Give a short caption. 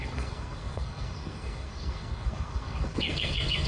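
Birds singing in the trees: a long whistled note that slides down a little.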